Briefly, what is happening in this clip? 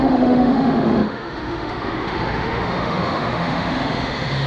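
Heavy diesel tractor-trailer trucks running as they pass.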